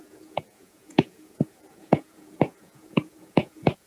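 A stylus tapping sharply on a tablet's glass screen as words are handwritten: about ten quick taps at irregular intervals.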